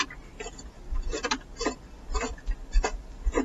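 Hands of a plastic teaching clock being turned round the dial by hand, its mechanism giving a faint, irregular run of small clicks.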